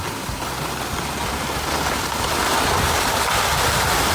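Skis sliding on a groomed, packed-snow track during a downhill run: a steady rushing that slowly grows louder as speed builds.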